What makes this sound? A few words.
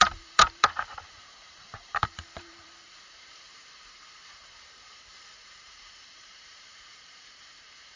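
waterfall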